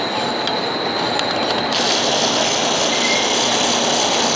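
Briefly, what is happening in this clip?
Low-floor streetcar approaching slowly over street ambience, with a thin, steady high-pitched whine.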